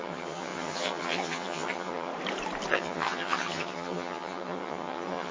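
Small trout stream running steadily over riffles, with a scatter of light water splashes and ticks about a half to three and a half seconds in.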